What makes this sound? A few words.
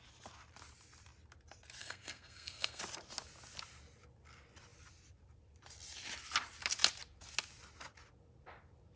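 book pages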